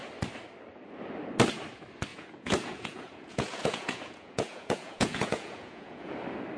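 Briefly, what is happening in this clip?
Fireworks going off overhead.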